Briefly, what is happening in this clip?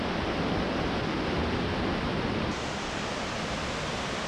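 A steady, loud rushing noise with a few faint knocks.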